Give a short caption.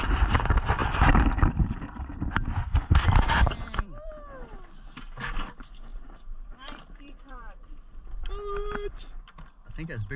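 A hooked peacock bass splashing at the side of a small boat and knocking about as it is landed.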